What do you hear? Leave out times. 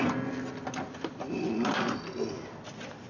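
Knocks, rattles and a scraping rustle as an Earthwise 24-volt cordless lawn mower is handled and tipped over onto its side.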